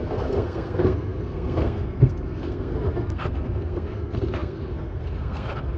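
A steady low engine rumble runs underneath small metallic clicks as metal cable guides are handled and fitted into a fibre cable blowing machine, with one sharper knock a little over one and a half seconds in.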